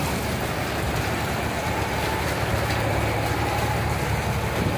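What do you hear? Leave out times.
Steady rushing noise of heavy rain and floodwater flowing through a street.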